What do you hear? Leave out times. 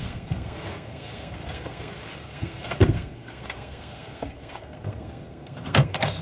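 Clicks and knocks from an overhead storage locker in a truck cab.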